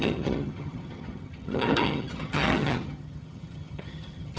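Rusty metal gas pump body scraping and knocking as it is shifted and turned on its stand. There are two loud scraping slides in the middle and a few lighter knocks around them.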